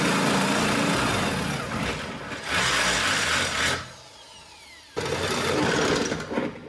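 Electric drill with a half-inch twist bit drilling out holes in the Jeep YJ's steel body tub, enlarging them for nutserts. It runs in four spells with short pauses between.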